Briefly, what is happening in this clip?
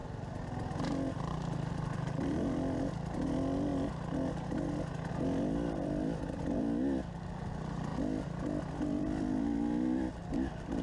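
Motorcycle engine running under way, its pitch rising and falling as the throttle opens and closes.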